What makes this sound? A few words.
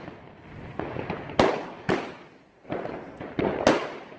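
fireworks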